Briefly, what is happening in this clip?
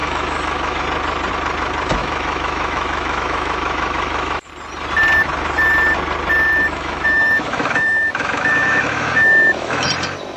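Tractor engine running steadily, broken off by several sudden cuts.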